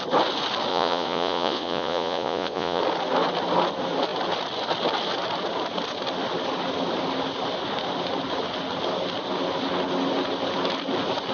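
Yamaha jet ski running steadily at speed, about 35 mph: a constant rush of wind and water spray over the microphone with a faint engine hum underneath.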